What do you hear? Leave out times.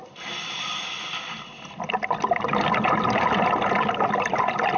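Scuba regulator breathing underwater.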